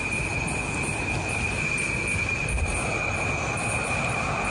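Crickets trilling in one steady, unbroken high note, with a faint low rumble beneath and a soft bump a little past halfway.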